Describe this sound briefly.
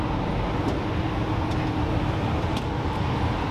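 Steady machine hum with a low rumble and a faint droning tone, broken by a few faint ticks.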